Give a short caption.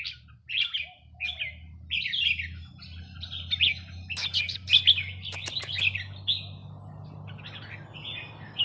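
Caged Burmese-strain red-whiskered bulbuls singing repeated bright warbling phrases with short gaps between them.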